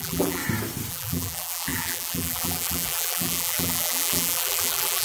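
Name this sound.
frying food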